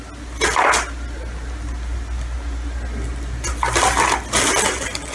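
Small objects handled and put into a gift bag: a short sharp clatter about half a second in, then a couple of seconds of rustling and handling noise near the end.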